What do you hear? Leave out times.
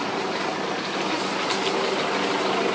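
Steady rumbling background noise with a faint low hum.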